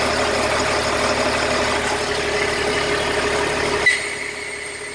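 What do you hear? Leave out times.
An LMTV military truck's diesel engine idling steadily.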